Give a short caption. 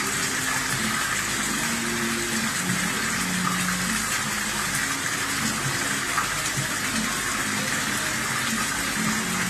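Water pouring from a pipe outlet into a koi pond: a steady splashing gush at one even level, with faint low tones coming and going underneath.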